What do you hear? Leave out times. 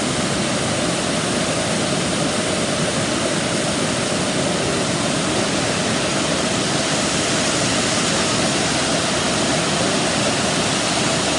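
A large cascading waterfall rushing steadily.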